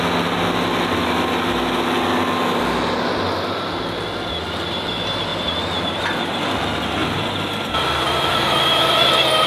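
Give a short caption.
John Deere farm tractor with front loader, its engine running steadily as it drives along a field track.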